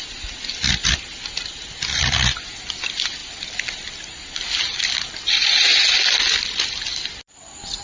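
A plant stem scraped and tapped against tree bark: a few scattered taps and scratches, then a longer rustling scrape about five and a half seconds in. The sound cuts off suddenly about seven and a half seconds in.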